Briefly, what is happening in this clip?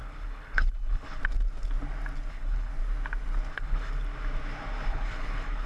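Downhill mountain bike descending a dirt trail, heard from a helmet-mounted camera: wind buffets the microphone in a heavy low rumble, tyres rush over the dirt, and the bike rattles with scattered sharp clacks over bumps.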